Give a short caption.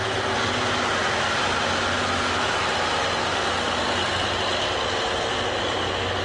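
JNR KiHa 181-series diesel railcars' twelve-cylinder engines running loudly and steadily as the train pulls slowly out of an underground-roofed station platform. One intermediate KiHa 180 car's engine is dead from a fault, with its fault lamp lit, so the sound comes from the remaining cars' engines.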